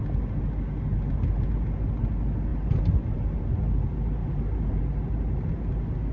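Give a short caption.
Car driving along a road: a steady low rumble of engine and road noise, with a few faint clicks.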